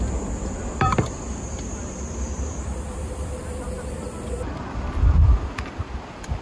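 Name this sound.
insects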